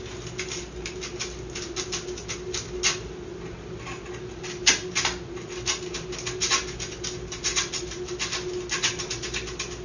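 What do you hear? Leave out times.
Irregular short scratching strokes of sandpaper rubbed by hand against the metal head of a combination square, taking down the high spots that throw it out of square. A faint steady hum runs underneath.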